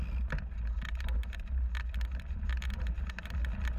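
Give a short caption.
Fat bike riding along a dirt trail, heard from a camera clamped to the front fork: a constant heavy low rumble from the wide knobby tyre rolling over the ground and air rushing past, broken by frequent short knocks and rattles as the bike hits bumps.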